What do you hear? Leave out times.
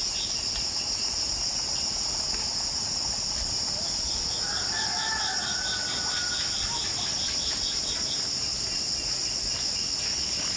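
Steady chorus of crickets and other insects, with pulsing trills coming and going.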